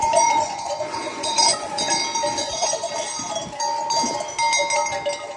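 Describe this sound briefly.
Many bells worn by a grazing flock of sheep ringing and clanking continuously, with the sheep bleating now and then.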